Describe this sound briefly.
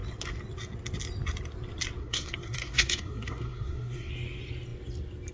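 A cat eating from a bowl.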